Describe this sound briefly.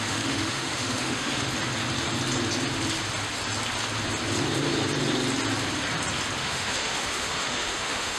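Steady rain falling on shrub leaves, with now and then a louder single drop ticking close by.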